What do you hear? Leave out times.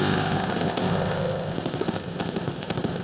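Several small minibike engines racing past at once, their pitch rising and falling and crossing as they go by.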